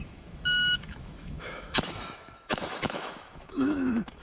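A shot timer gives one start beep, and about a second later a Glock 44 .22 LR pistol fires three shots, the last two in quick succession.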